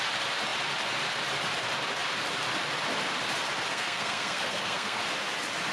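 H0-scale model train running on the layout's track: a steady rolling hiss of small metal wheels on rail and motor.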